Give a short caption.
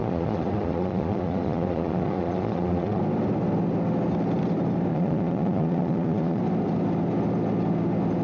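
Cabin noise of a 2012 Gillig diesel-electric hybrid bus running at freeway speed.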